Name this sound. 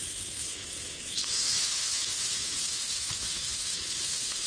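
frying food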